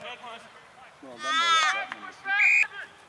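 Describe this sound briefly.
Shouts and calls from footballers on an Australian rules football field, short raised voices coming one after another with brief quieter gaps.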